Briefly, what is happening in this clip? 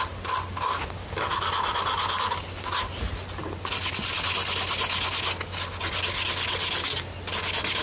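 A hand nail file rubbing back and forth over acrylic nails on a practice hand in quick, even strokes, stopping briefly several times.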